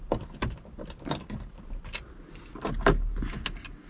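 Small clicks and light metallic clinks from a T10 Torx driver working two screws out of a truck's overhead console trim, with a short scraping stretch about two and a half seconds in.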